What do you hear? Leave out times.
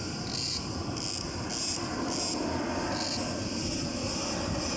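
Cicadas buzzing in rapid, repeating pulses. Under them.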